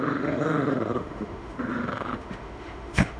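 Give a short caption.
Miniature pinscher growling during tug-of-war with a plush toy.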